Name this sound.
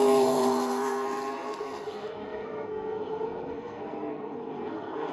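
race car engine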